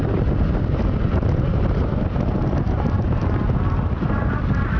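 Heavy wind buffeting on the microphone over the engine and road noise of a Honda ADV150 scooter cruising at about 50 km/h. A faint higher whine comes in near the end.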